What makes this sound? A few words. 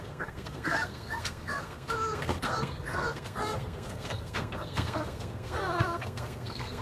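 puppy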